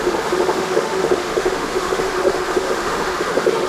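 Steady bubbling and running water from a bait tank's aerator.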